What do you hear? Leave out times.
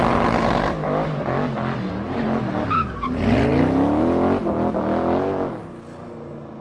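Noble M600 Speedster's Yamaha-derived 4.4-litre twin-turbo V8 revving hard up and down, with tyres squealing as the car slides through tight turns. The noise comes in two loud spells.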